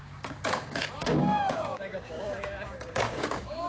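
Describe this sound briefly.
Skateboard rolling and clattering.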